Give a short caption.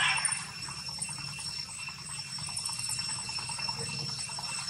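Steady high-pitched chorus of insects, several thin drawn-out tones running without a break.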